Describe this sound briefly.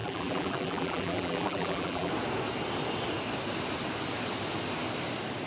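A Tohoku Shinkansen train passing through the station at high speed on the through track.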